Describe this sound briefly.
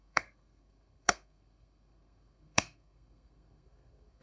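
Sharp hand claps.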